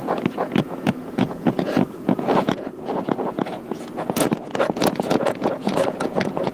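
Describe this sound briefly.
Handling noise of a phone held against skin: irregular clicks, taps and rubbing right on the microphone, with a faint hum underneath.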